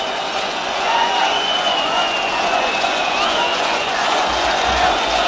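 Stadium crowd noise with scattered clapping, growing a little louder about a second in. A long, high whistle sounds over the crowd through the middle of it.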